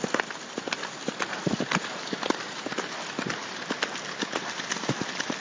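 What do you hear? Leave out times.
Horses galloping on wet beach sand at the water's edge: irregular hoofbeats and splashes through shallow water over a steady rush of surf.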